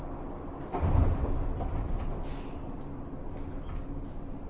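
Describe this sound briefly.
Running sound of a JR West 103 series electric train heard from inside a motor car, recorded above the traction motor: a steady low hum with running noise.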